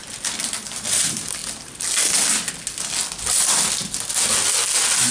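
Thin plastic wrapping crinkling in a run of bursts as it is pulled off and bunched up from small loudspeaker cabinets.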